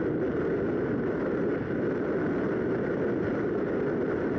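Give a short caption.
Steady in-flight noise of a ParkZone Radian Pro electric RC glider, picked up by a camera mounted on the plane: airflow rushing over the airframe with a steady hum that does not change.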